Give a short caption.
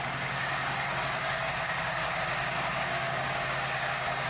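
2018 Harley-Davidson Street Glide's Milwaukee-Eight V-twin, fitted with a Vance & Hines exhaust, idling steadily just after start-up.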